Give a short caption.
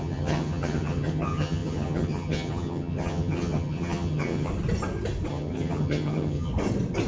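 Kansas City Southern de México freight train's cars rolling past: a steady heavy rumble with rapid, continuous wheel clicks over the rail joints.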